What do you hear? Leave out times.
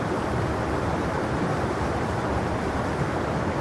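Clear, shallow mountain stream babbling steadily as it runs over rocks and through a small riffle between boulders.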